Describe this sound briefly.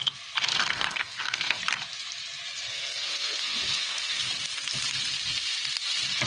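Sliced red onions frying in hot cooking oil in a pan.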